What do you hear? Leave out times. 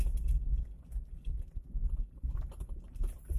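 Cabin sound of a Perodua Kembara four-wheel drive on a rough dirt track: a steady low rumble of engine and tyres, broken by frequent irregular knocks and rattles from the body and suspension over bumps.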